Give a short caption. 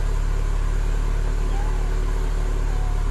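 Standard 2.0-litre Ford Pinto four-cylinder engine, fitted with an unleaded cylinder head, running steadily with a rapid low firing pulse.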